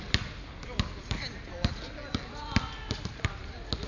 復興公園, 北投區, Taipei City - soundmap20121124-1
in the park, Play basketball, / Binaural Recordings
Taipei City, Taiwan, 24 November 2012